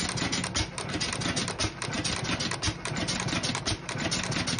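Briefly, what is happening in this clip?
Bamford 5hp single-cylinder stationary engine running, with regular sharp exhaust beats over a steady mechanical clatter.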